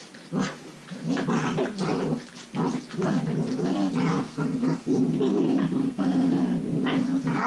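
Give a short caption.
Belgian Malinois puppies growling as they play, a continuous low growl broken several times by sharper, louder outbursts.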